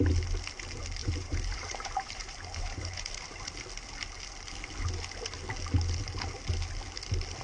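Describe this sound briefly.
Underwater sound through a camera's waterproof housing: water rushing and gurgling, with irregular low thumps and a few clicks.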